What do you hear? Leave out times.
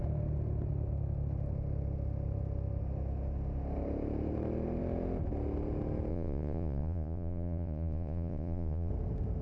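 KTM 1290 Super Adventure's V-twin engine running under way, with a steady low rumble.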